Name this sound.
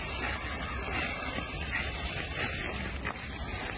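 hiss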